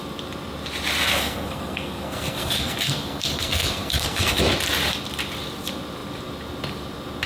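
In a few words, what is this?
refrigerator alarm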